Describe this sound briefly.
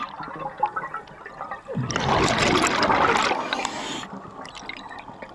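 Scuba diver's regulator breathing, heard underwater: a hiss on the inhale.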